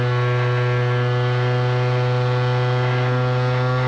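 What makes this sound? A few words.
drone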